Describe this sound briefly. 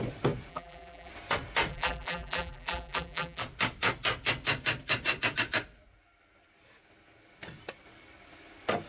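Claw hammer driving nails into wooden planks.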